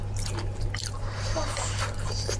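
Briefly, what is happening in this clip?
Close-up eating sounds: noodles slurped in several short noisy bursts, with steady chewing and biting made up of many small clicks and crunches between them.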